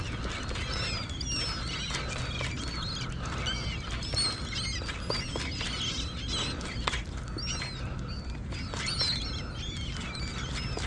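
A flock of seabirds calling over feeding fish: many short, high cries overlapping without a break, over a low steady rumble.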